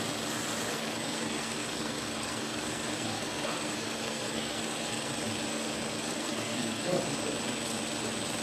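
Belt grinder running steadily with a constant high whine as a steel straight-razor blade is ground edge-down against its abrasive belt over the contact wheel.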